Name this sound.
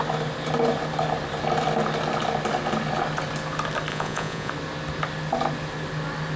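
spoon and strainer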